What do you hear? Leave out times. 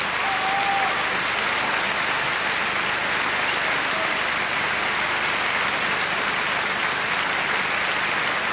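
Sustained audience applause from a large concert crowd, steady throughout.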